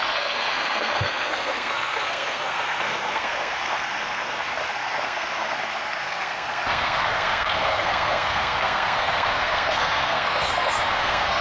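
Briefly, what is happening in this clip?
Small forest brook running and trickling over rocks in low cascades.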